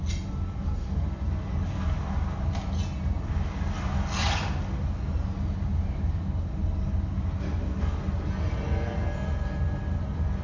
Maritime museum
inside the new installation on whale hunting